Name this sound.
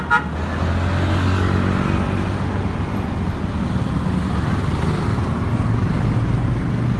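motorcycle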